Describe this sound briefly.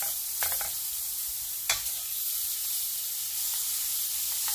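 Flour-dredged chicken breasts frying in butter in a nonstick pan.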